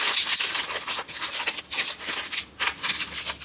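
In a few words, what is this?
candy wrapper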